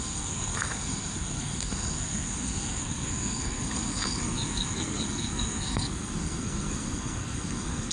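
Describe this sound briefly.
Insects chirping in outdoor ambience.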